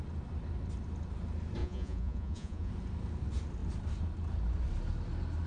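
Inside a moving Scania OmniCity bus: the diesel engine and drivetrain rumble steadily under road noise, with a few short interior rattles or knocks. It grows slightly louder near the end.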